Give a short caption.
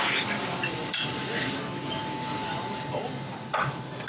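A few sharp clicks and clinks over a steady room background: handling noise from the recording phone as it is picked up and moved.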